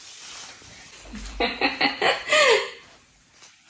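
A baby's short giggle: a few quick breathy pulses ending in a brief high-pitched squeal that falls in pitch, about two and a half seconds in. A low rumble comes just before it.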